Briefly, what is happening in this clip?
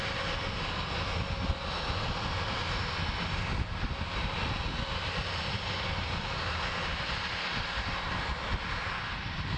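Boeing 717's rear-mounted Rolls-Royce BR715 turbofans running at ground idle with a steady whine during pushback.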